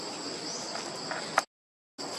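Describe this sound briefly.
Steady high-pitched insect chorus droning without a break.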